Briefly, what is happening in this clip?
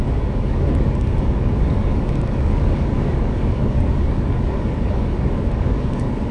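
Car driving at road speed, heard inside the cabin: a steady low rumble of engine and tyres on the road.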